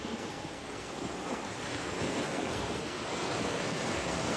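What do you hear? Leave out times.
Small waves breaking and washing up a sandy shore in shallow sea: a steady rush of surf that swells louder now and then as each wave breaks.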